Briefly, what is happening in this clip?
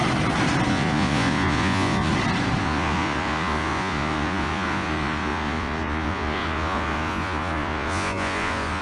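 GO Transit diesel locomotive-hauled train pulling away, its engine and rail noise fading steadily into the distance.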